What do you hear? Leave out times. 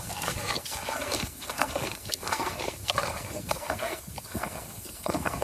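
A young hippo in a pool making animal sounds, with a run of short, irregular noises.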